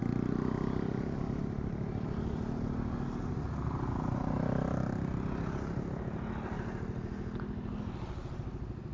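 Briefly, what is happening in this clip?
Motorcycles riding past one after another over a steady low rumble. Each engine note swells and glides in pitch as the bike goes by, several times over.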